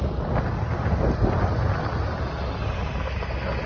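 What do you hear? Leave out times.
Diesel engines of heavy earthmoving machines, a wheel loader and a tracked bulldozer, running steadily with a low rumble and a faint steady whine, mixed with wind buffeting the microphone.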